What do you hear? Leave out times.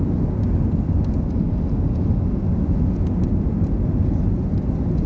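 Steady low rumble of cabin noise inside an Airbus A380-800 in flight on approach to land.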